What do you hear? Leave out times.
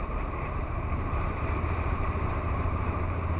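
Steady riding noise from a Honda NC750X DCT motorcycle at city speed: low wind rumble with the 745 cc parallel-twin engine running underneath.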